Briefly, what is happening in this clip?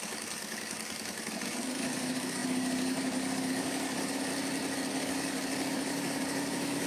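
An engine idling.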